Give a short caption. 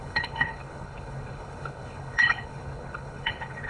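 A metal spoon clinking and scraping against a glass bowl as food is scooped up.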